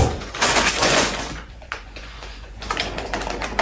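Plastic food packaging being handled on a tabletop: scattered short rustles and light taps, quieter in the middle and busier again near the end.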